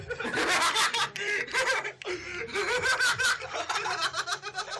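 Loud laughter and snickering close to the microphone, in quick short bursts.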